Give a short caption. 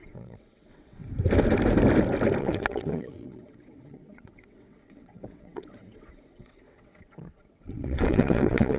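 Scuba diver's exhaled breath bubbling out of the regulator underwater.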